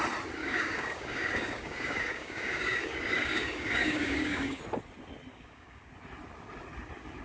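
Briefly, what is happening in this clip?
Amtrak Pacific Surfliner bilevel passenger train passing close.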